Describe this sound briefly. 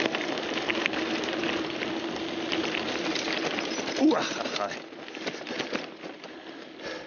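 Mountain bike rolling down a dirt and gravel track, with tyres crunching on loose stones, the bike rattling and a steady buzzing hum.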